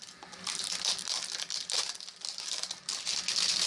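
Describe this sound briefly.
A Funko Mystery Mini blind box being opened by hand. A few sharp clicks and snaps come from the small cardboard box.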